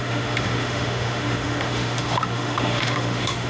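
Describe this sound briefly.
Light metallic clicks and clinks, scattered and irregular, as brake pads are pried out of a front disc-brake caliper bracket. A steady low hum runs underneath.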